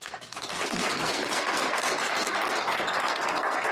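Audience applauding. The clapping builds up within the first second, holds steady, and thins out near the end.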